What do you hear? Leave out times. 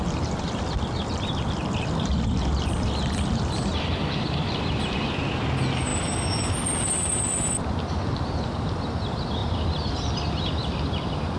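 Outdoor ambience by an urban river at dawn: birds calling, crows cawing among them, over a steady low rumble. The background changes abruptly a few times where shots are cut together.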